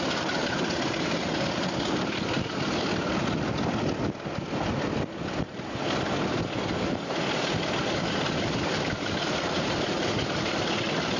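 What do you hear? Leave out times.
BR Class 26 diesel-electric locomotive's Sulzer six-cylinder engine working as it hauls the train, heard from a coach window behind it along with the rumble of the coaches on the rails.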